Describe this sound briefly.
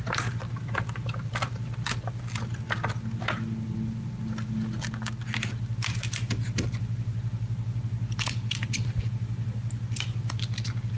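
A lovebird's beak nibbling and tearing at a paper strip: irregular sharp paper snips and crackles, some louder than others, over a steady low hum.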